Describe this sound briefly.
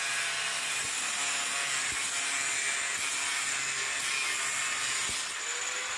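Handheld electric angle grinder running with a cutting disc, grinding away the plastic honeycomb posts inside a car's front radiator grille. The motor whine and the grating of the disc on the plastic go on without a break, the pitch drifting slightly as the disc bites.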